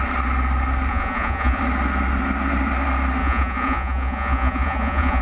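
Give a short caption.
Jet boat engine running at speed, with water rushing past the hull.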